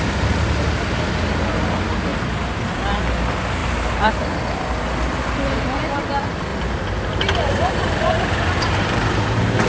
Μιχαήλ Καραολή, Ξάνθη, Ελλάδα - Mpaltatzi Square/ Πλατεία Μπαλτατζή 19:45
Mild traffic, people passing by, talking.